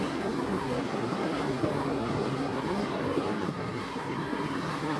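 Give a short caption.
Freight cars of a BNSF freight train (covered hoppers, tank cars and boxcars) rolling steadily past: a continuous loud noise of steel wheels running on the rails, with a faint steady high tone above it.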